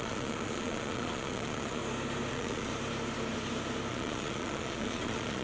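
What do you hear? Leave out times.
Clay brick extruding machine running steadily, its drive motor giving an even, unbroken drone with a steady hum.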